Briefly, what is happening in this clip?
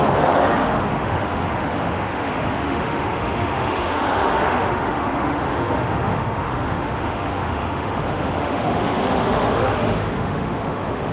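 Busy city street traffic: a steady wash of road noise from passing cars and buses, with an engine hum that shifts in pitch now and then.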